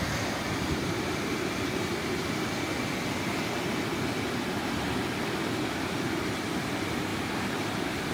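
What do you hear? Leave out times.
River water pouring over a low concrete dam spillway: a steady rush of whitewater that holds even throughout.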